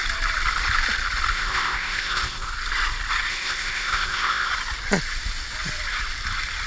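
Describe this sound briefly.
Steady hiss of skis sliding over wet, slushy spring snow, with a low wind rumble on the microphone.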